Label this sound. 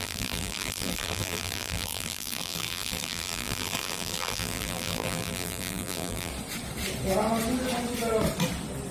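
bubble wrap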